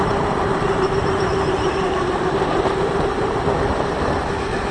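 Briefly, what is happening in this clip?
Electric go-kart heard from the driver's seat at speed: a steady motor whine over loud rushing wind and tyre noise.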